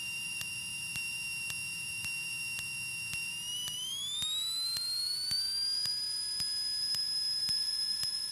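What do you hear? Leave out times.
A steady high electrical whine on the Cessna 152's cockpit intercom audio. It follows engine speed, typical of alternator noise.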